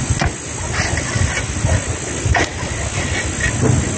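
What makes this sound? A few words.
hoe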